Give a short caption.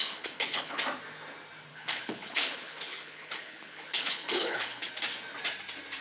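Iron plates and collars on a heavily loaded barbell clanking and rattling as the bar is taken out of a squat rack onto the lifter's back.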